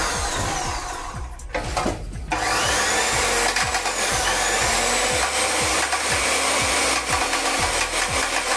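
DCA 14-inch chop saw's universal motor running on a test run after a new armature and carbon brushes, powered through a series test lamp. The running noise dips briefly about one and a half seconds in, then picks up again with a faint rising whine.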